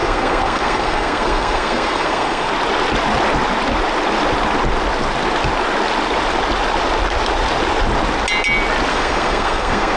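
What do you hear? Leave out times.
Steady rush of a shallow river running over rocky rapids, with low rumbles of wind on the microphone now and then.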